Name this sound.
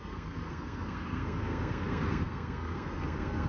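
jet aircraft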